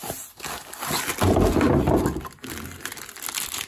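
Packaging crinkling and rustling as the accessories are taken out of the box, loudest for about a second midway.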